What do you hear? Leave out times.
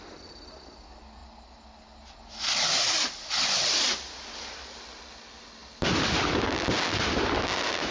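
Funke Bomben Raketen stick rockets being fired.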